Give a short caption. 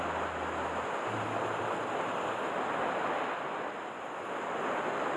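Sea waves breaking and washing over shoreline rocks.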